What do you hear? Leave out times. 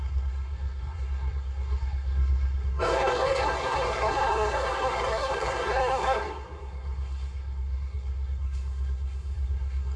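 CSX diesel locomotives leading a coal train sound their multi-tone air horn in the grade-crossing pattern: two long blasts, a short one.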